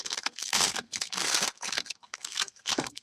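Foil wrapper of a 2012-13 Panini basketball card pack crinkling as hands tear it open, a dense run of irregular crackles.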